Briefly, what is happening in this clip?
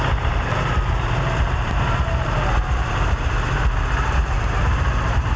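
Farm tractor engine running steadily at low revs as it pulls a parade float at walking pace.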